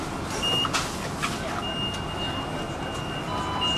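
Tram door-closing warning tone: a short high beep, then about two seconds in a long steady high beep that holds on, over the hum and clatter of the platform.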